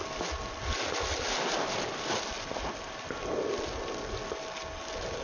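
A clear plastic bag crinkling and rustling as it is handled, in uneven crackly patches, over a faint steady whine.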